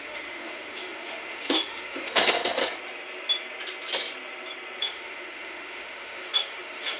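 Household items being handled and set down on a floor: a short clatter about two seconds in, and scattered light clinks and knocks through the rest.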